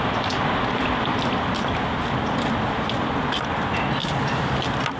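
Steady rushing background noise with a few light clicks and one sharp click about four and a half seconds in; a low steady hum comes in near the end.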